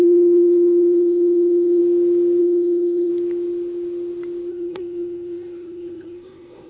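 Frosted crystal singing bowl ringing with one pure, steady tone that slowly fades away.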